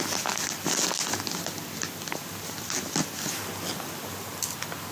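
Clear plastic parts bag crinkling and crackling as it is handled, with sharp little clicks. The sounds come thick for about the first three seconds, then thin out.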